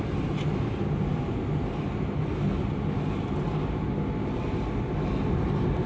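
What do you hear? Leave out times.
Steady low rumble of a car's engine and tyres on the road, heard from inside the moving car.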